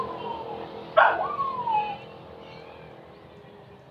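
A dog barking: a falling whine at the start, then a sharp bark about a second in that trails off into another falling whine.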